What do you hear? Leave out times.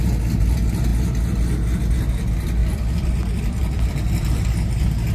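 Engines of classic Chevy pickup trucks running as they cruise past one after another, a steady low rumble that doesn't let up.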